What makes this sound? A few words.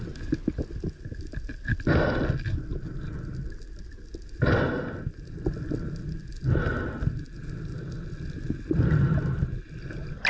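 water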